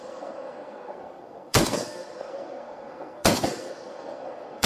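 Three single shots from a PSA H&R retro M16A1 rifle firing 5.56 mm 55-grain ammunition, about a second and a half apart. Each shot is followed by a long ringing tail as the steel targets ring.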